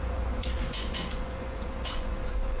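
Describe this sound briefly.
Scattered small plastic clicks and snaps as fingernails pry the rear housing off a Samsung Galaxy S3 mini, its clips releasing one by one.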